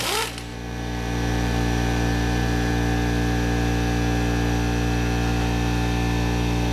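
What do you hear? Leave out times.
Air compressor running steadily, broken by several short bursts of a pneumatic impact wrench rattling head bolts loose on a Jeep CJ5 engine's cylinder head. The compressor dips briefly after each burst.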